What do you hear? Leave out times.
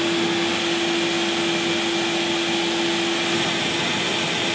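Ridgid wet/dry shop vacuum switched on.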